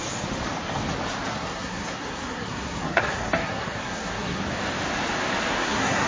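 Z-class tram moving slowly along a wet street, with steady traffic noise of tyres on the wet road. Two short sharp sounds come about half a second apart, some three seconds in.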